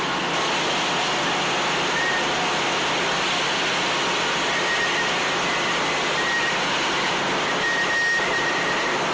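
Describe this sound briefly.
Old Meadows circular sawmill running with a steady engine drone and blade hum.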